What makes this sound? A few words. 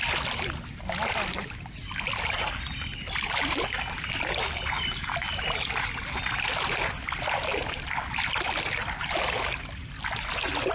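wading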